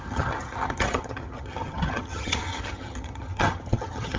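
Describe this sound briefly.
A cardboard parcel being unpacked: a box cutter slitting the packing tape, cardboard flaps being pulled open, sheets of paper rustling and packing paper crinkling, with a series of sharp knocks and thuds as the box and its lid are handled.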